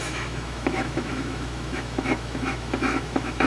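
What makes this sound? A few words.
pencil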